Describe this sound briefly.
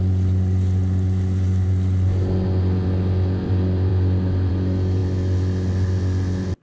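Boat motor running steadily under way, a loud even engine hum.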